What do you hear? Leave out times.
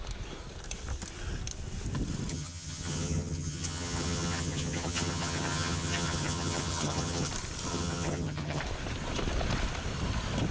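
Riding noise of an electric enduro mountain bike descending a dirt forest trail at speed: wind buffeting the camera microphone and tyres rolling on dirt, with frequent rattles and knocks from the bike over rough ground.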